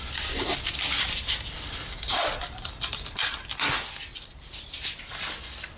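Plastic packaging rustling and crinkling as wrapped parts are pulled out of a cardboard box, with a few sharper crackles along the way.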